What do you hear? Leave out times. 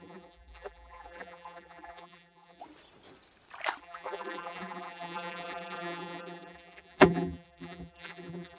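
Kayak paddling: paddle strokes splashing and water sloshing along a plastic kayak's hull.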